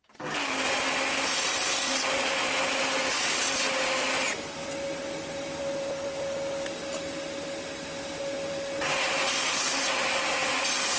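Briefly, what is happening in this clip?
A table saw with its motor running and humming steadily.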